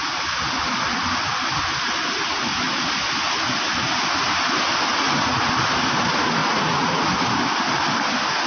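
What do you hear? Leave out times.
Steady rush of water from an ornamental rock waterfall pouring into a shallow garden pond.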